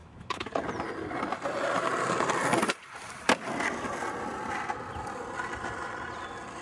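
Skateboard wheels rolling on asphalt, getting louder as the board passes close, with a sharp clack about three seconds in, then rolling on more quietly as it moves away.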